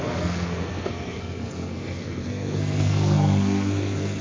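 A motor vehicle's engine passing on the street, its hum growing louder about three seconds in and then fading, over steady traffic noise.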